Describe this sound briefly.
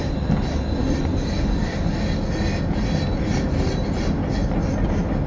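Diesel railcar heard from inside the cabin as it pulls into a station: a steady running rumble of the engine and wheels on the rails, with a few light clicks.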